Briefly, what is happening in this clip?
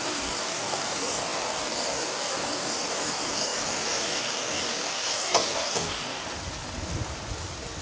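Sugar syrup ladled over a pan of cut baklava, sizzling as it soaks in.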